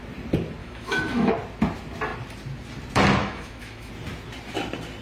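Kitchen handling sounds: a few light knocks and clicks, with one sharp clunk about three seconds in.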